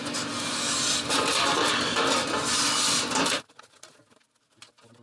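A marker rubbing in scratchy strokes on 18-gauge sheet steel as the outline of a cardboard template is traced. The sound cuts off suddenly about three and a half seconds in, leaving near silence.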